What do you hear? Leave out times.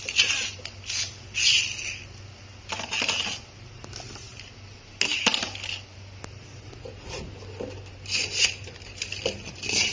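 Small toy cars being handled on a wooden board: irregular clicks, clatters and short scraping rattles, over a faint steady low hum.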